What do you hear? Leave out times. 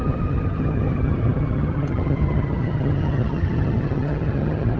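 Steady city street noise.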